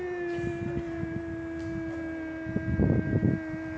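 A single long steady tone, sagging slightly in pitch, held for about four seconds over the low engine rumble of a coach pulling in, the rumble swelling about three seconds in.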